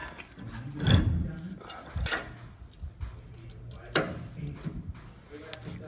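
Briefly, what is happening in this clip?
Hand-handling noises from a 15,000-lb Dexter trailer axle hub as parts are worked into it: a few scattered sharp knocks and clicks.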